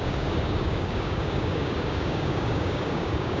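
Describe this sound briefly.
Ocean surf from a chest-high typhoon swell, breaking and washing in a continuous roar, with some wind rumbling on the microphone.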